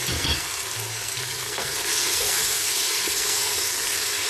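Raw chicken pieces and chopped onions sizzling in hot oil in a steel pot while a wooden spoon stirs them, with a knock of the spoon against the pot about half a second in. The sizzle gets louder about two seconds in as the chicken is turned into the oil.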